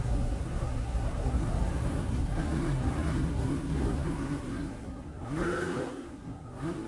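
50cc supermoto engine revved hard and held at high revs for a few seconds while the bike is pulled up into a wheelie. The revs drop about five seconds in, then rise and fall briefly twice more.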